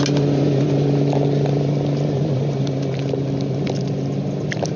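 A motor engine hums steadily, fading slowly and cutting out near the end, with a few light knocks on top.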